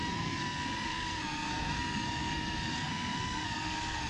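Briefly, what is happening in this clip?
FPV quadcopter's electric motors and propellers whining at a steady high pitch that wavers only slightly, over a low rumble.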